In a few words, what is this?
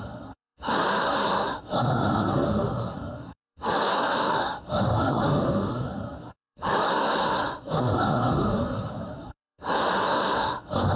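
breathing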